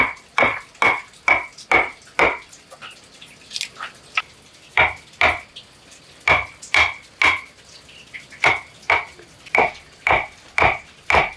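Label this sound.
chisel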